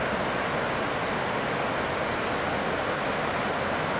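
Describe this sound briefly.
Heavy downpour: a steady, even rush of rain that grows slightly louder over time.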